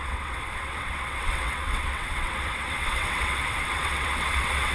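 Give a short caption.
Wind rushing over the microphone of a camera on a bicycle descending a mountain road at speed.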